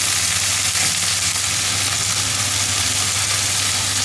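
Floured eggplant-and-fish rolls sizzling steadily in hot extra-virgin olive oil in a frying pan.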